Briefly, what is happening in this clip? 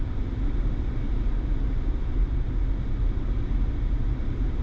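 A car driving along the road: a steady, even low rumble of road and engine noise.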